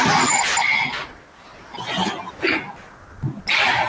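Near quiet, with a few faint soft sounds of a person moving on a yoga mat, the clearest one shortly before the end as she lowers toward the floor.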